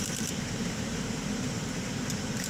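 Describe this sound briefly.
Steady rushing airflow and ventilation noise in an airliner cockpit in flight, with three quick bursts of a DSLR shutter firing in continuous mode, each about four rapid clicks.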